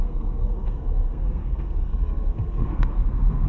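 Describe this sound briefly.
Steady low rumble of a car driving, heard from inside the cabin through a dashcam's microphone.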